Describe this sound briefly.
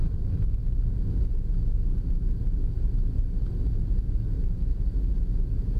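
Car driving at town speed: a steady low rumble of road and engine noise.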